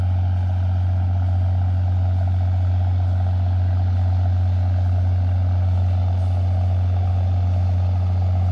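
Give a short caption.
Steady low engine drone.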